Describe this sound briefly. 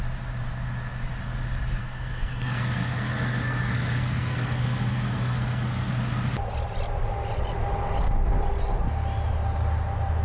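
Combine harvester and tractor engines running steadily in the field, a constant low hum.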